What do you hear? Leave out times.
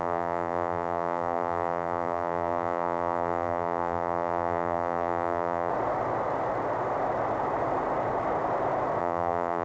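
Steady road and tyre noise with engine drone from a car cruising at motorway speed, heard inside the cabin.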